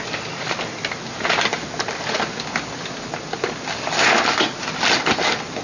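Wrapping paper crinkling and rustling in short irregular bursts as a pug tugs and tears at a wrapped gift with her mouth, the loudest crinkling about three and a half to four and a half seconds in.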